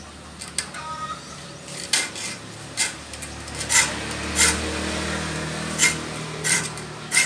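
A steel file rasping across a handsaw's teeth, sharpening the dull saw. About eight short strokes start some two seconds in, roughly one every three quarters of a second.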